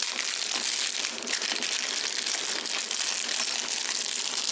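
Clear plastic packaging bag crinkling and rustling loudly and without a break as a power cord and power adapter are pulled out of it.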